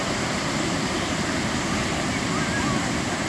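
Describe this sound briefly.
Ocean surf washing steadily onto the beach, mixed with distant voices of people in the water.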